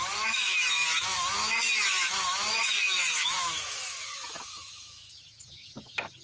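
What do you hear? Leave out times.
Electric hand planer shaving a wooden plank, its motor whine dipping and recovering over and over as the blades bite on each pass.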